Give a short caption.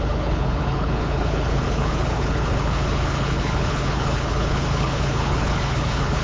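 Helicopter in flight: a steady, loud drone of engine and rotor.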